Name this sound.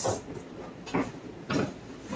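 footsteps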